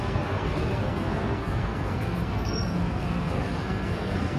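Steady city street noise, mostly a low hum of passing road traffic.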